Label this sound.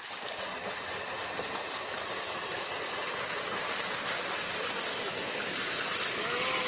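gushing water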